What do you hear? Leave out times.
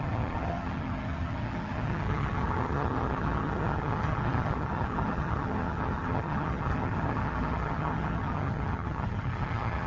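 Audi S3 sedan's turbocharged 2.0 TFSI four-cylinder engine and exhaust as the car drives along a road, with tyre and wind noise.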